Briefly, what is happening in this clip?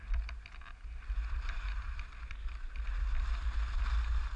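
Wind rumbling on the action camera's microphone while skis hiss and scrape over the snow.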